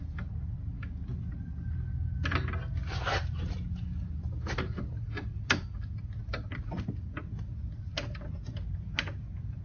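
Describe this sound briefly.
Scattered small clicks and taps of plastic and metal parts being handled as screws are fitted to hold a light-bar frame behind a van's front grille.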